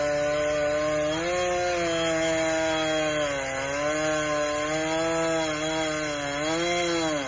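Chainsaw running at full throttle as it cuts through a rotten tree trunk, its pitch sagging and recovering as the chain loads up in the cut. Near the end the throttle is let off and the saw drops to a quieter idle.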